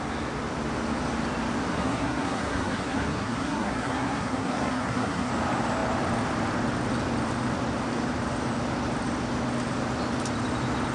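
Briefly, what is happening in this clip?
A steady low hum with an even hiss over it, an unbroken outdoor background drone, with faint high chirps repeating through much of it.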